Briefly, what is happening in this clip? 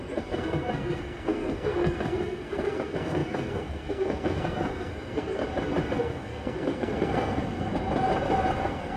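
A long rake of CET coal wagons rolls steadily past at close range: the continuous rumble and clatter of steel wheels on the rails.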